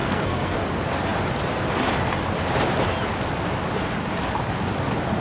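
Steady rush of wind and choppy harbor water, with wind buffeting the microphone now and then.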